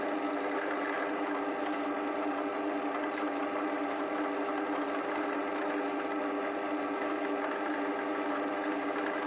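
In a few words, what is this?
drill press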